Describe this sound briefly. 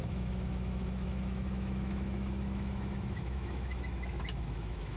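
Air-cooled flat-four engine of a 1979 Volkswagen Fusca (Beetle) running while the car is driven, heard from inside the cabin.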